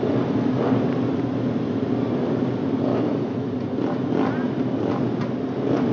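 Several motorcycle engines running together on a race circuit, a steady loud drone.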